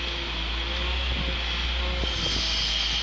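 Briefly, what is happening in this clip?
Wheel loader's diesel engine running, its pitch rising and falling as it drives up and lifts its bucket.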